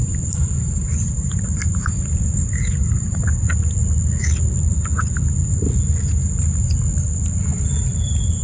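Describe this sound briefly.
A young macaque eating ripe mango: scattered wet chewing and lip-smacking clicks. A steady high-pitched insect drone runs underneath.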